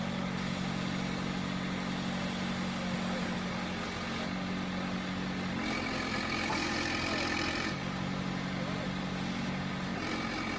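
Backhoe's diesel engine idling steadily. About five and a half seconds in it speeds up with a higher whine for about two seconds and then settles back to idle, and it does so again briefly near the end, as the levers are worked.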